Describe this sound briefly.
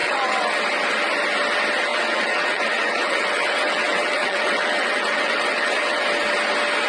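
Vega F 1000 continuous potato-chip fryer line running: a steady mechanical whir of the conveyor and fryer with a constant whine.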